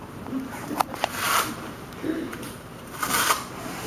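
Police riot gear being handled. There are a few sharp clicks in the first second or so, then two bursts of rustling, about one and a half seconds in and again past three seconds.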